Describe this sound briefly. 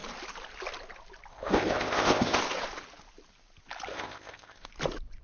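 Large blue catfish thrashing at the water's surface beside the boat, splashing in uneven surges.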